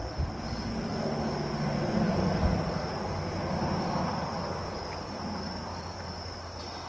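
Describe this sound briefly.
Crickets trilling steadily in a high band.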